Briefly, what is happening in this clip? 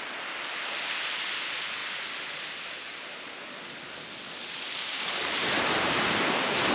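Waves breaking and washing up a shingle beach.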